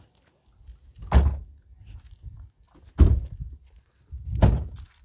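Three loud, dull thumps about a second and a half apart, heaviest in the bass, with faint rustling between them.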